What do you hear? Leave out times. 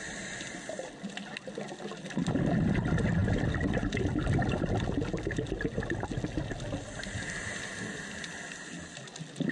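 Scuba diver breathing through a regulator underwater.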